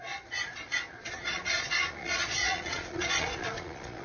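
Metal spatula scraping and tapping on a steel flat-top griddle as tortillas are worked and turned, a quick run of short scrapes and clicks, busiest in the middle.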